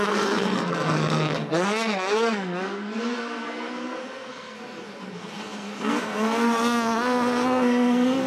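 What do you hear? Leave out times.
Rally car engines revving and accelerating hard, their pitch rising and falling.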